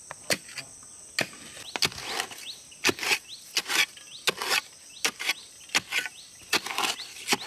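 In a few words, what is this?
insects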